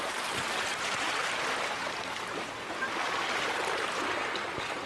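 Small sea waves washing and lapping at the shoreline, a steady rush of water that swells and eases a few times.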